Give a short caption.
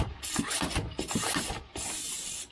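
Hand-pump garden pressure sprayer being worked to push glycol brine into a ground source heat pump's circuit.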